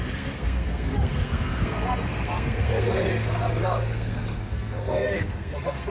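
Men talking in conversation, their voices coming and going, over a low rumble with a steady low hum in the middle of the stretch.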